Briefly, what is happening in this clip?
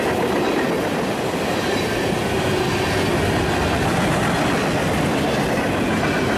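Freight train of tank cars, gondolas and boxcars rolling past at close range: a steady loud rumble and rattle of steel wheels on the rails.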